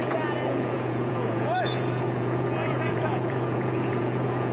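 Indistinct distant shouts and calls from soccer players across an open field, the loudest one about one and a half seconds in, over a steady low hum.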